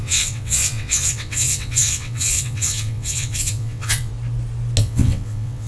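The front drag knob of a Shimano FX4000FA spinning reel being unscrewed, its drag clicker ratcheting in a steady train of clicks, about four a second. The clicking stops about four seconds in and is followed by a few single clicks as the knob comes free of the spool.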